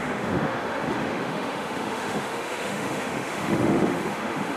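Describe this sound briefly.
Road noise of race support vehicles, an escort car and an ambulance, driving past.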